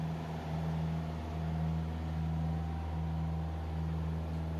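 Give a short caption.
TimberKing 2000 band sawmill running steadily, its blade cutting through a red elm log with a high hiss over the engine's steady drone.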